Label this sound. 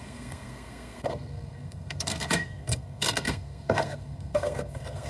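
desk objects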